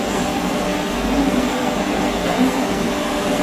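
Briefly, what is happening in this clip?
Vande Bharat Express electric multiple unit trainset moving along the platform, its wheels and running gear growing steadily louder.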